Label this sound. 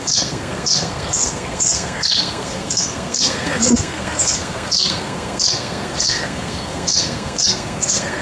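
sparrow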